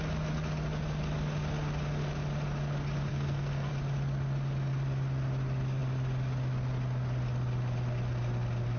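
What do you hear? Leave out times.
Engine of a 2004 Mitsubishi Lancer Ralliart, a 2.4-litre inline-four, heard from inside the cabin as the car accelerates in gear, its pitch rising slowly.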